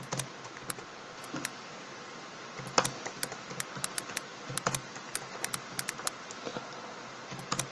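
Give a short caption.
Typing on a computer keyboard: irregular bursts of sharp keystroke clicks with short pauses between words, over a steady background hiss.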